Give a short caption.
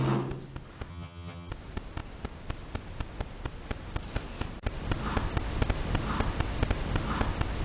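Recording of a Rolls-Royce Merlin aero engine played back through a small speaker.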